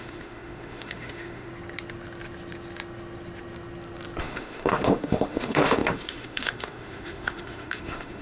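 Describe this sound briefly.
Small plastic figure parts being handled and pressed together: scattered light clicks.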